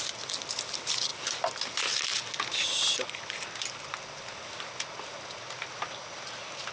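Metal clinks and rattles of an aluminium cooking pot and its lid being handled, with a short hiss about two and a half seconds in. After that only faint scattered ticks.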